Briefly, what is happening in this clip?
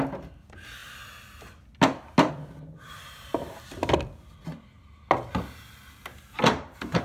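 Irregular sharp knocks and clacks of a wooden piece and a tape measure being handled against a plywood floor, about a dozen.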